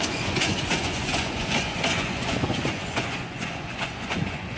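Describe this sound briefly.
Freight wagons rolling past close by, their steel wheels clattering over the rail joints in a rapid run of clicks over a steady rumble.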